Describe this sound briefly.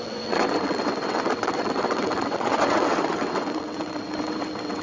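Bissell CleanView upright vacuum running with a steady motor whine whose pitch shifts as it is pushed over carpet, broken by about six loud bursts of crunching and rattling as pencil-top eraser caps are sucked up through it.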